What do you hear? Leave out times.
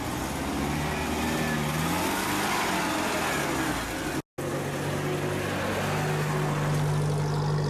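UAZ-469 off-road vehicle's engine working under load as it forces its way through dense brush.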